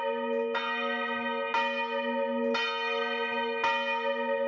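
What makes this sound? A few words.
church bell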